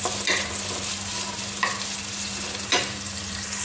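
Sliced onions sizzling in hot oil in a non-stick kadai while being stirred with a wooden spatula, which knocks against the pan three times, about a second apart.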